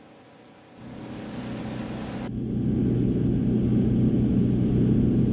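Boat underway: the outboard engine drones steadily, mixed with rushing wind and water. It comes in about half a second in and grows louder, and the high hiss cuts off sharply about two seconds in.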